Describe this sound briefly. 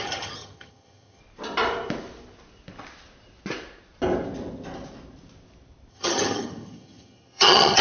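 A DeWalt 20V cordless angle grinder with a cut-off wheel cutting into a steel trailer wall.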